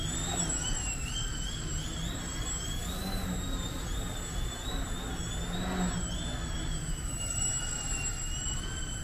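Small electric motor and propeller of a foam GeeBee control-line model airplane in flight, whining with a pitch that wavers up and down as the motor speed shifts.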